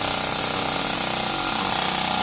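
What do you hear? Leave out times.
Mini dirt bike's small engine running loud and buzzy, revving up and down.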